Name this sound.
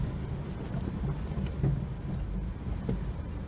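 vehicle engine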